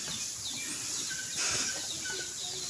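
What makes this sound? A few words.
birds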